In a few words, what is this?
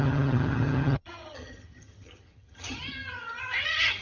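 cat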